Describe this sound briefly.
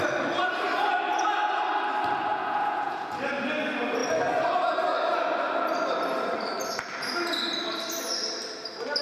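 A futsal ball being kicked and bouncing on a hard sports-hall floor, with sharp echoing thuds among players' shouted calls that run on throughout.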